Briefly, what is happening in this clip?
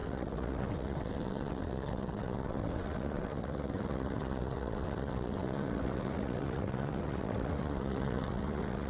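Airbus H125 helicopter hovering with a powerline pole slung beneath it on a long line: main rotor and single turboshaft engine running loud and steady.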